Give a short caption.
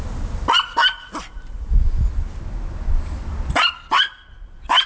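A Maltese dog barking.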